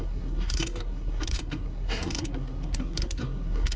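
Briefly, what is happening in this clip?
Steel tie-down chains and a ratchet chain binder being worked by hand.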